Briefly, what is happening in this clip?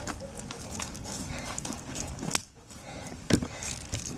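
Hands patting and pressing coated pike fillets on a wooden cutting board: soft rubbing and crackling, with scattered sharp taps of fish and fingers against the board.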